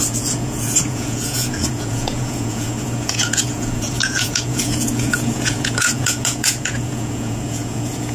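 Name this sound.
plastic toy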